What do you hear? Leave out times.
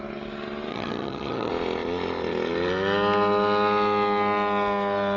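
Desert Aircraft DA-150 twin-cylinder two-stroke gas engine of a 46% scale RC biplane in flight, growing louder.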